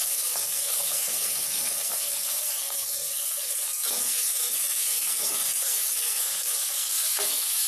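Sliced red onions sizzling in hot oil in a metal wok, with a spatula stirring and scraping against the pan now and then.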